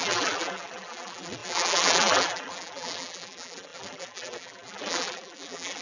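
Canvas harvest tarp being pulled and dragged over the ground under coffee trees, rustling in loud swells of noise. The biggest swell comes about one and a half seconds in.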